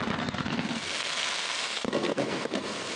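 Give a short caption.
A 30 mm consumer fireworks cake (TKPM815 "El Diablo", 35 shots) firing shot after shot.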